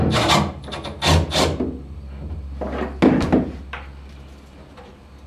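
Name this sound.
handling noise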